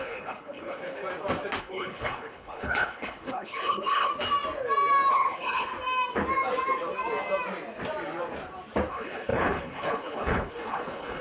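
Spectators' voices around a cage fight, with a child's high-pitched voice calling out from about three and a half to six and a half seconds in. Scattered sharp knocks and slaps run through it, with one louder knock about nine and a half seconds in.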